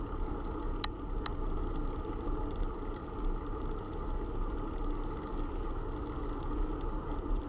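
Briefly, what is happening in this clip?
Wind rushing over a bicycle-mounted camera's microphone and tyres rolling on asphalt during a ride, with scattered sharp clicks.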